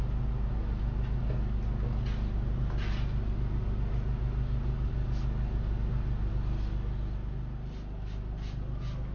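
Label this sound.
motor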